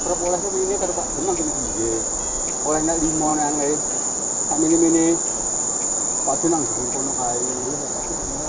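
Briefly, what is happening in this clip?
A continuous high-pitched insect chorus, steady and unbroken, over the low rush of a fast-flowing river.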